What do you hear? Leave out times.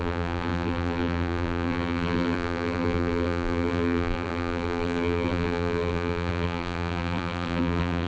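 Kawasaki inline-four motorcycle engine running under way in traffic.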